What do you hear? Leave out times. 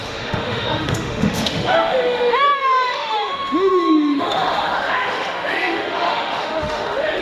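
Live basketball game sound in a gym: sneakers squeaking on the hardwood and the ball bouncing, over voices of players and spectators echoing in a large hall.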